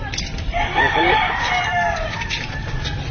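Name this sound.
rooster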